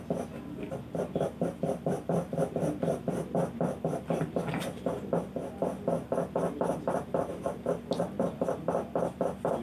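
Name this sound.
pencil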